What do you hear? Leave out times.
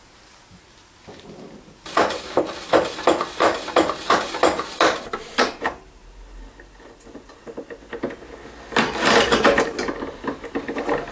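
Restored antique French mechanical horse racing game running. A short run of sharp, evenly spaced clicks comes first.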